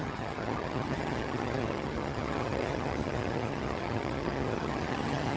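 Ocean surf washing onto a sandy beach, a steady rushing, with wind gusting on the microphone underneath.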